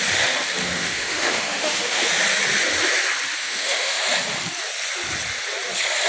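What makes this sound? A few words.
waves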